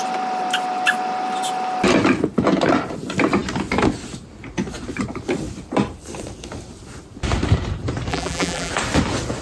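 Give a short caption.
Scattered clicks, knocks and light clatter of plastic toy parts being handled by a baby at a plastic activity centre.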